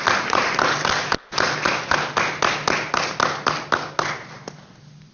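A small group of seated people clapping, the sharp claps evenly paced at about four a second and dying away about four and a half seconds in.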